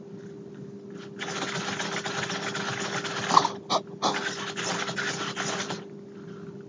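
Sony Aibo ERS-1000 robot dog making a breathy sniffing sound from its speaker as it noses at a ball, lasting about four and a half seconds with a short break midway.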